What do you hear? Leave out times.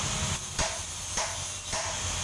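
Electric arc welding on thin 0.6 mm sheet metal: a steady hiss broken by irregular crackles and pops.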